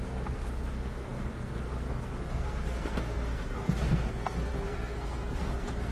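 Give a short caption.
Vehicle engine running and the cab rumbling as it drives slowly up a rough dirt mountain road, heard from inside the cab.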